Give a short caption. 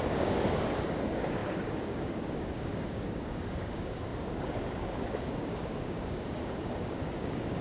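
Ocean surf breaking close by and washing up a sandy beach: a continuous rush of water.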